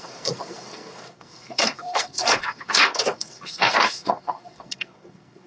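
A freshly printed check page being pulled from an Epson WorkForce 840 inkjet printer and handled: a run of irregular clicks and paper rustles from about two seconds in until about four seconds in, then only faint small ticks.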